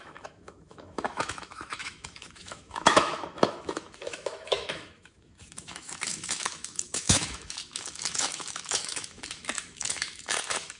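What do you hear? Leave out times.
Clear plastic wrapper crinkling and tearing as a block of soft modelling clay is peeled out of it by hand.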